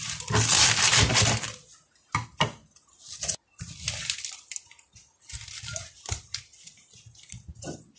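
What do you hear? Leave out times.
Crisp lettuce leaves torn apart by hand in a run of loud ripping bursts.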